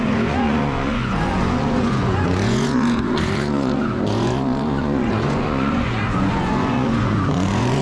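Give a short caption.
Dodge Charger doing donuts.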